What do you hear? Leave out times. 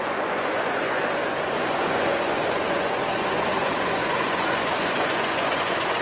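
Old Eastern Bloc trucks and a large tractor driving slowly past on a wet road: a steady mix of diesel engine noise and tyre hiss, with a thin high whine throughout.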